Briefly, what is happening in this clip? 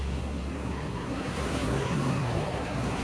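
Road traffic: motorcycles and cars driving past, a steady engine rumble.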